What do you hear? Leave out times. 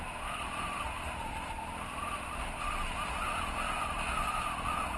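BMW F800GS parallel-twin engine pulling up a gravel road, its pitch wavering up and down with the throttle and growing louder.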